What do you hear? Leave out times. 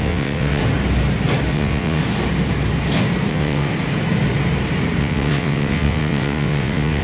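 Steady low mechanical rumble, with a few faint clicks as tape is handled on the cable.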